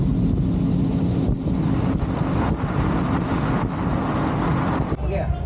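Motorboat engine running steadily under way, with wind noise on the microphone; it cuts off suddenly about four and a half seconds in.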